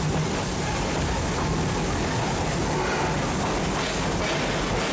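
Steady running noise of a theme-park excursion train, heard from inside one of its open-sided passenger cars as it rolls along the track.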